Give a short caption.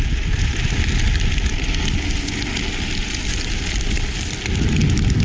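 Wind rushing over a moving action-camera microphone, with the rumble and gritty scraping of drift trikes' hard plastic rear sleeves sliding on rough asphalt.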